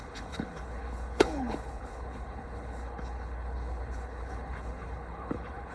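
Tennis ball impacts: one sharp pop about one and a half seconds in, with fainter knocks before it and one near the end, over a steady low rumble.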